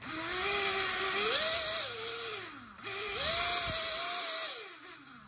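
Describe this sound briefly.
A small brushed DC motor, run from a homemade 2-cell lithium polymer pack, spins up in repeated bursts as its leads are touched to the battery. Each time it rises to a high whine, holds, and winds down when contact breaks.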